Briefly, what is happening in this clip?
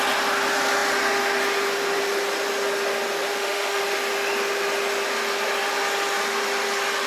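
Loud steady drone of running machinery with a constant whine, like a large blower fan.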